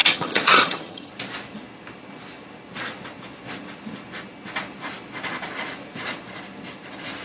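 Felt-tip marker writing on paper: a run of faint, short scratchy strokes as the letters are drawn. A single louder rustle or knock sounds just under half a second in as the sheet is handled.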